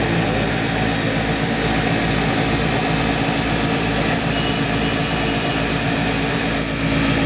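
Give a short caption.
Jaki JR8700 industrial lockstitch sewing machine running steadily, belt-driven by its table motor, as it stitches a strip of fabric: an even mechanical hum with a steady whir.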